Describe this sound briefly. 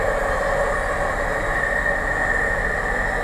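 Passenger train running at speed, heard from inside the carriage.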